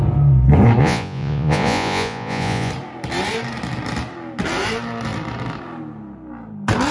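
BMW E92 M3's S65 V8 revved hard in about half a dozen quick blips, each rising and falling in pitch, with sharp exhaust pops and cracks between revs. The first revs are the loudest, and the blips die away near the end.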